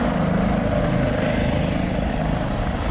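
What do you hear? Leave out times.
Low-flying RAF training helicopters, a steady, continuous rotor and turbine-engine noise.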